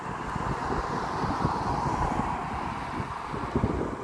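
Wind buffeting a phone microphone, with a rushing noise that swells and fades over a few seconds.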